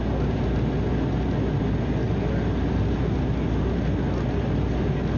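Steady cabin rumble inside an Embraer E190 jet on its landing approach, heard from a window seat beside the wing-mounted GE CF34-10E turbofan: engine noise and rushing air, heaviest in the low end, with no distinct events.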